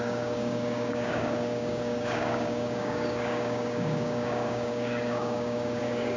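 Steady electrical hum of room tone: a low mains-type hum with a couple of fainter, higher steady tones, and faint soft rustles now and then.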